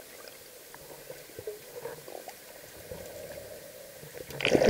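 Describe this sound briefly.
Muffled water sound heard through an underwater camera moving beneath the surface.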